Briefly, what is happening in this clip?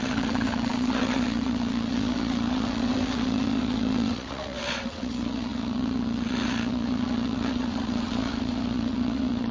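Yamaha XTZ 750 Super Ténéré's parallel-twin engine running at steady low revs.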